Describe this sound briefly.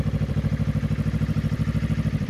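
Suzuki GSX250R motorcycle engine idling steadily, with a few brief dips in the sound.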